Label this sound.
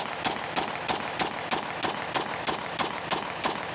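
pistol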